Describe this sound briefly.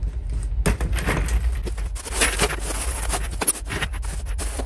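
Ceramic biological filter media pellets clattering and rattling in irregular bursts as they are poured from a plastic bag and pushed around by hand in canister filter trays, with the bag rustling, over a steady low hum.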